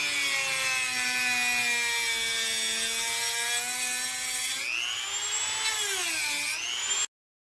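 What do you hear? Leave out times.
Dremel rotary tool grinding wood.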